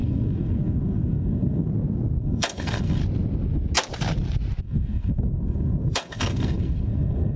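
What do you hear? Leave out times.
AR-15 rifle fired semi-automatic.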